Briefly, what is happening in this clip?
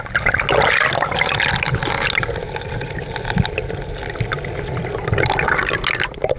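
Underwater noise heard through a camera housing.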